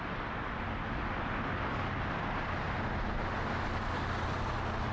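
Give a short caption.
Jet engines of a Boeing 737 running as the airliner rolls along the runway: a loud, steady rush of engine noise.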